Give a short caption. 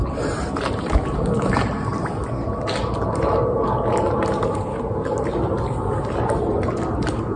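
Water sloshing and splashing.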